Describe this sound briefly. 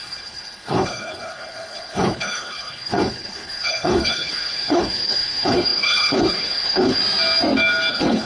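Soo Line 1003, a 2-8-2 Mikado steam locomotive, chuffing as it pulls past, its exhaust beats coming steadily faster as it picks up speed, with a steady hiss of steam.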